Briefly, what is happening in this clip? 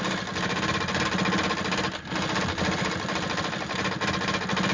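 Hightex 7138 compound-feed walking foot industrial sewing machine stitching steadily through layers of denim.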